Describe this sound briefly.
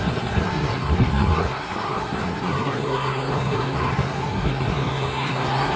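Steady mechanical hum with a constant low drone and a fainter held tone above it, typical of machinery running on an airfield ramp.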